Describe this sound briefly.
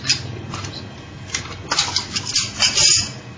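Small metal engine parts clicking and rattling as hands work the threaded tube loose on a lawnmower engine's carburetor and fuel-tank assembly.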